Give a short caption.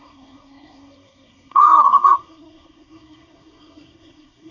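Zebra doves (local perkutut) cooing.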